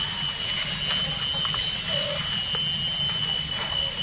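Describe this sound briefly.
Cicadas droning.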